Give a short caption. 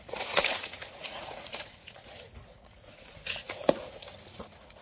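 Dry twigs, dead branches and leaves crackling and rustling while pushing through dense brush on foot, with a few sharp twig snaps.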